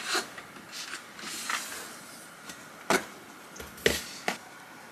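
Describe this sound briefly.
Unboxing an Apple MacBook Pro box: hands rub and tap on cardboard and the paper box.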